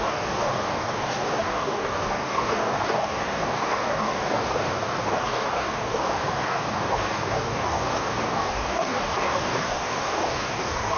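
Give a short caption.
Lake water lapping gently, a faint steady wash with small irregular splashes.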